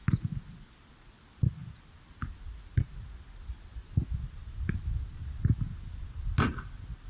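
A football being struck back and forth with feet and head. There are about six separate sharp thuds, roughly a second and a half apart, and the loudest comes near the end.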